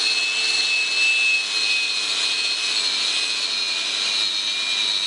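Angle grinder with a thin knotted wire wheel scouring rust off a steel boat hull down to bright steel. It is a steady high whine with a scratchy hiss, starting at once and holding even throughout.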